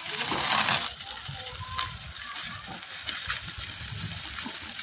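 Solid rubber wheels of a wheelchair rolling over a gravelly dirt road, with grit crunching under the tyres. The noise is loudest in the first second and then carries on more softly.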